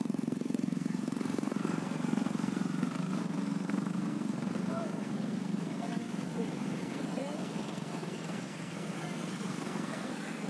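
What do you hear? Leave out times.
Motorcycle engines running and passing along a street, a steady low hum throughout, with people's voices calling out over it.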